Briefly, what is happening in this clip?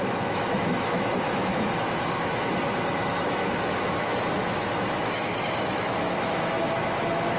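Passenger train moving close by with a steady rumble of wheels on rail.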